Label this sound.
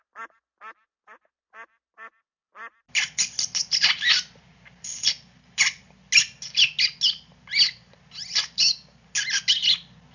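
bird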